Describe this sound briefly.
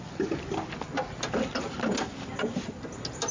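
Walk-behind lawn mower's recoil starter pulled again and again, the engine cranking over with clattering rattles but not catching, because the tank is out of gas.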